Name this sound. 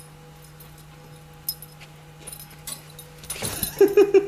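dog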